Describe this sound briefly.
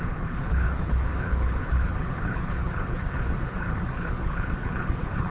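Steady background noise: a continuous low rumble and hiss with a slight, even pulsing, with no clear events.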